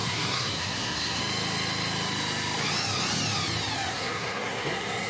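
Bajaj Pulsar 150's single-cylinder engine idling steadily, its pitch rising and falling briefly about two and a half seconds in. There is no rattle: the clattering from the worn timing chain is gone now that a new chain is fitted.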